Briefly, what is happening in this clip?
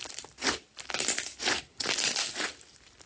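Glossy slime squeezed, stretched and pressed by hand, giving irregular sticky pops and crackles with a few short pauses.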